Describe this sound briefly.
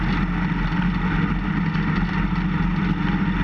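Engine of a snowplow vehicle running at a steady, unchanging pitch while it drives and pushes snow with its front blade.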